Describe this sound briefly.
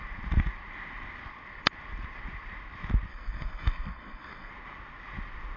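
Mountain bike riding fast down a dry dirt singletrack, heard from a point-of-view camera on the rider or bike: a steady rush of wind and tyre noise.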